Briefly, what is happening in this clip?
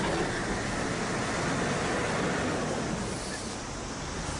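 Heavy semi-trucks hauling shipping containers: diesel engines running and tyres rolling as the tractor units pull away and turn.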